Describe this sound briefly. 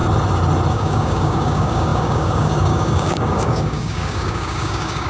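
Truck engine running steadily with road noise, heard from inside the cab while driving.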